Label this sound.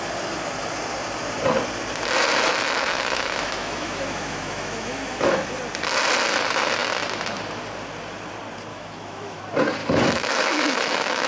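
fireworks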